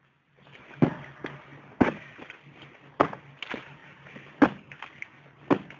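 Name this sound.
knocking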